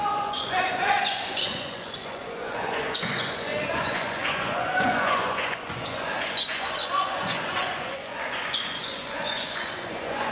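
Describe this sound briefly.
A basketball bouncing on a hardwood gym floor during play, with players calling out and the echo of a large sports hall.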